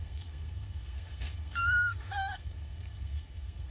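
Baby monkey giving two short, high calls in quick succession about two seconds in, the first a steady high note, the second lower and stepped.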